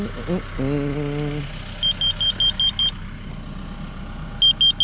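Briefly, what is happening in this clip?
Laser grade receiver on a grade rod beeping in runs of rapid, evenly spaced high beeps during a grade check.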